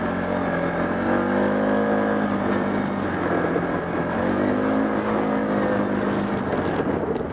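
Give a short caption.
Off-road vehicle engine running across rough ground, its note rising and falling in several long swells as the throttle opens and eases off.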